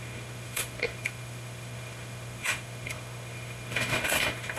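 Wet mouth clicks and lip smacks from licking dip off fingers: a few sharp single smacks, then a quicker run of sucking and smacking near the end, over a faint steady low hum.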